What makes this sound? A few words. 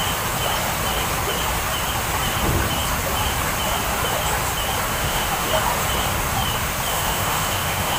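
cricket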